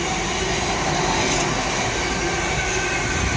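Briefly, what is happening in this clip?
Container freight train passing at speed.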